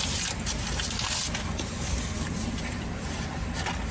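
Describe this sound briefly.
Scattered soft rustles and clicks of food wrappers being handled and sandwiches being eaten, over the steady low rumble of a vehicle idling.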